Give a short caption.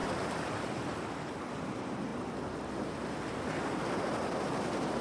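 Ocean surf: waves breaking and washing in.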